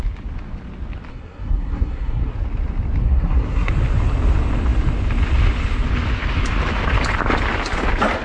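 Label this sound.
wind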